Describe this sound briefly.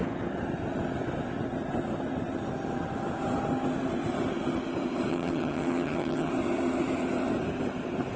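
Maxxi BIMO 102 rice combine harvester's engine running steadily under load as the machine works its way out of a mud rut, its drone easing slightly later on as it pulls away.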